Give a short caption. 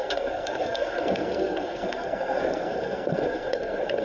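Pool water heard underwater from the camera's position: a steady rushing, gurgling water noise stirred up by swimmers, with scattered sharp clicks and a few low thumps.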